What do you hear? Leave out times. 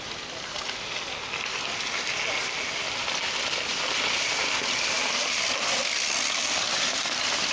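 Mountain bike tyres rolling and crackling over dry fallen leaves on a dirt trail.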